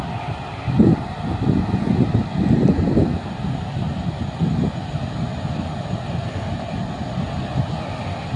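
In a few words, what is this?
train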